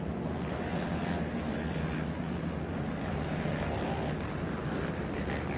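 A pack of ATV (quad) engines running together as they race around a dirt track, a steady droning engine noise in a large indoor arena.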